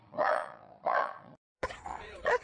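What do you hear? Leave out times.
Corgis barking a few times in short sharp yips.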